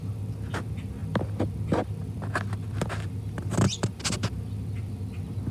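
Irregular sharp taps of a bird's beak pecking at a window bird feeder and its sunflower seeds, loudest about three and a half seconds in, over a low steady hum.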